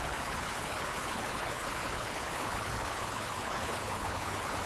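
River water flowing, a steady even rush.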